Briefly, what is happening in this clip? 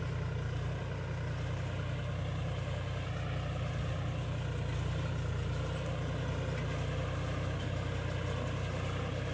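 John Deere 5105 tractor's three-cylinder diesel engine running steadily under load as it pulls a mouldboard plough through the soil.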